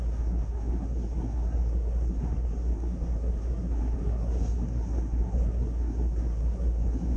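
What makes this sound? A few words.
boat engine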